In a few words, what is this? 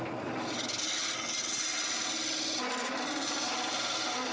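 wood lathe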